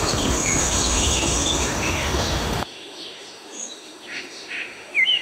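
Small birds chirping with short, repeated calls that rise and fall in pitch, and a fast high trill in the first half. Over them runs a rough rustling noise that cuts off abruptly about two and a half seconds in, leaving the bird calls clear and quieter.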